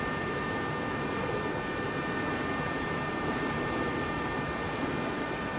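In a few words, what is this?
insects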